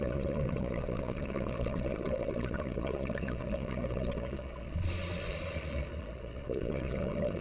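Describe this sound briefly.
A scuba diver's regulator breathing underwater, muffled.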